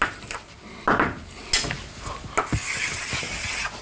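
Chalk on a blackboard: a few taps and scratches of writing, then a long scraping stroke of about a second near the end as a line is drawn.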